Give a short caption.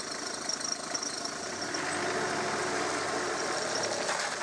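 Pickup truck's engine idling steadily.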